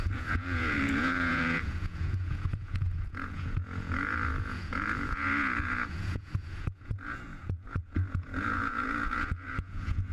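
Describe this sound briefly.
2013 Suzuki RM-Z250's single-cylinder four-stroke engine revving up and down again and again as the dirt bike is ridden hard around a motocross track, heard from the rider's helmet camera. Frequent knocks and jolts from the rough ground.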